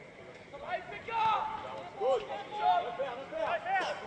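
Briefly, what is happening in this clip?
Footballers' shouts and calls on an open pitch: indistinct voices in irregular bursts, with a few short sharp thuds of the ball being kicked.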